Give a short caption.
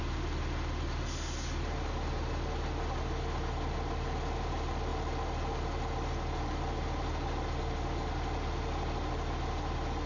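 Fire truck engine idling, a steady drone throughout.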